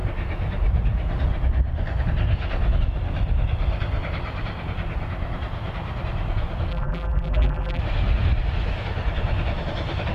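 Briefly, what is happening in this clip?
Steam locomotive working toward the listener, its exhaust a steady low rumble.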